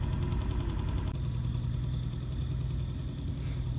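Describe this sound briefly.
Small boat motor running steadily as the boat cruises, a continuous hum with a high whine.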